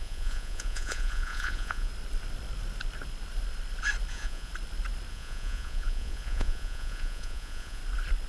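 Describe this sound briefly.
Wind on the microphone and water lapping against a small aluminum boat on choppy water, with scattered clicks and knocks.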